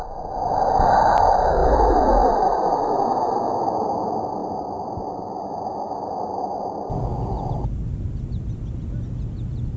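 Estes C6-5 black-powder model rocket motor firing at lift-off: a loud rushing hiss, loudest over the first couple of seconds and easing off as the rocket climbs away.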